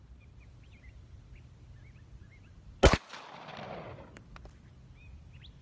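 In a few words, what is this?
pistol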